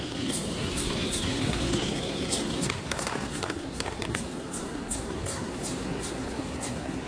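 A garden hose running into a plastic kiddie pool, the stream gushing and splashing into the shallow water. Sharp high ticks sound over it about twice a second.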